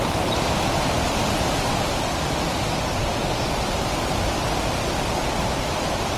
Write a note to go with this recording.
a warm and windy day at the poplars. this recording can only give a glimpse on how the trees sounded. hitting the limits of the internal mics of the recorder. (Sony PCM D50)